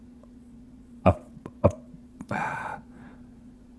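A man's wordless vocal noises of indecision: a short grunt about a second in, a mouth click, then a strained groan of about half a second.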